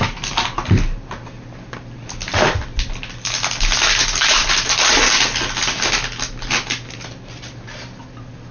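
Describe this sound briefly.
Foil trading card pack being torn open by hand, its wrapper crinkling and rustling in two spells with light knocks of the cards being handled.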